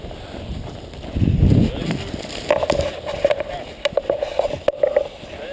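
A paraglider landing on dry ground. There is a short low buffet of wind on the microphone, then an irregular run of sharp knocks and clatter from touchdown and the landing steps, about three or four a second.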